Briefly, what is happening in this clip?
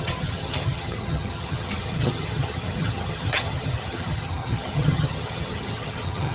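Room background noise dominated by an electric stand fan's low, steady hum.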